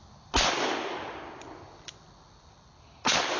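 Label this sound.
handgun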